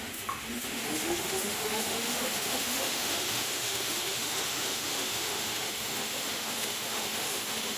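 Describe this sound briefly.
Dog Trotter K9 slat mill running under a dog: the slatted belt and rollers give a steady rushing whir.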